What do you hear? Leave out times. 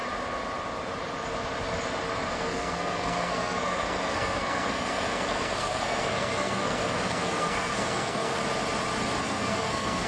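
EWS Class 66 diesel-electric locomotive, with its EMD two-stroke V12, running past with a train of bogie hopper wagons.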